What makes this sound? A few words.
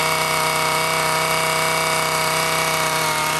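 brush cutter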